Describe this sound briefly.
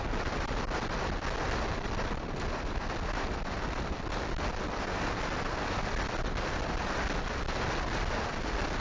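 Loud, steady wind rush buffeting the microphone of a motor scooter under way in traffic, with the scooter's engine drone mixed in underneath.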